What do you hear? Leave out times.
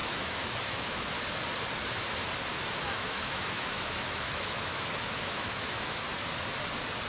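Steady rush of a waterfall cascading over rocks in full rainy-season flow.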